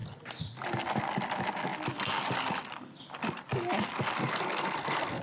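Wire whisk beating dried baobab pulp and water in a plastic jug: a rapid clattering and rattling of the wires against the jug. It starts about half a second in and pauses briefly about halfway through.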